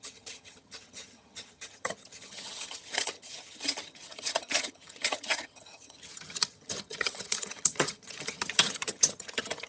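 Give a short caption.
Slime being squished and poked by hand, giving many sharp crackling clicks and pops.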